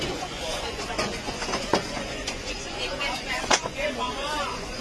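Aluminium momo steamer trays clinking sharply as they are handled, a few separate clinks followed by a quick cluster near the end, over background chatter and a steady traffic hum.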